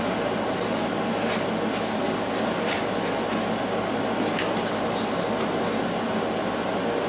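Rustling and light knocks of foam and cardboard packing as 3D-printer parts are lifted out of a cardboard box, a few short clicks among them, over a steady background hum.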